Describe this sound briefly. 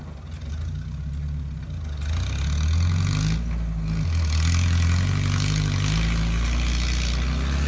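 A 1965 Jeep CJ-5's F-134 four-cylinder engine, fitted with a header, revving up and down as it drives through deep snow, its pitch rising and falling again and again.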